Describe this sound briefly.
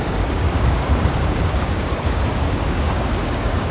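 A creek rushing steadily over rocks, a constant watery roar.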